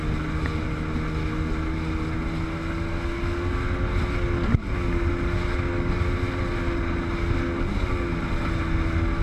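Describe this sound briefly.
Sea-Doo jet ski engine running under way, its note shifting with the throttle.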